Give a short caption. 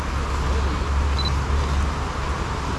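Steady low rumble with an even background hiss and no distinct events.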